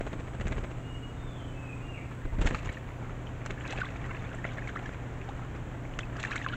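A bird bathing in a shallow rock pool, splashing the water in bursts, with the loudest splash about two and a half seconds in. Two short whistled bird calls sound faintly around the two-second mark, over a steady low hum.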